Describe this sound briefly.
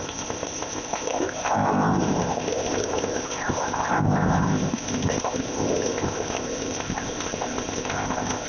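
Underwater sound picked up by a submerged camera.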